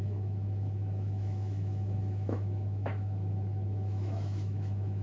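A steady low hum, with two faint clicks about two and a half and three seconds in as the jewellery box is handled.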